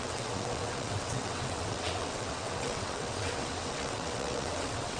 Recorded with Zoom H5. Placed just off a walking path.
There is a bird singing a few songs and some other animal making some 'wood knocking' type of sound.
Distant traffic, train and power plant sounds.
Dresden, Germany, August 2018